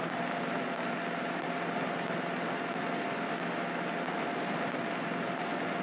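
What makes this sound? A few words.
airplane cabin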